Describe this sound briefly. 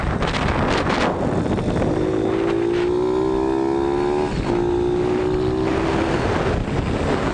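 YCF SP2 160 pit bike's single-cylinder four-stroke engine under hard acceleration, its note rising and breaking off at each upshift several times, under heavy wind noise on the onboard microphone.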